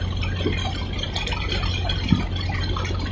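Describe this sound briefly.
Harbour water lapping and splashing at the water's edge, over a steady low hum.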